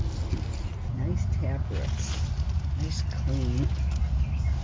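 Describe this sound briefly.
Rustling of leafy plants and loose soil as pulled arugula is shaken free of dirt, over a steady low rumble.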